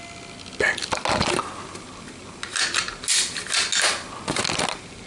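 Walther PPQ M2 striker-fired pistol being worked by hand while empty. A sharp trigger click comes at the very start. Then a series of short metallic clicks and clacks follows in two bunches as the slide is pulled back and let forward to reset the striker.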